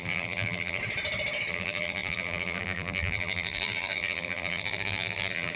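Small engine running steadily with a rapid, rough pounding beat.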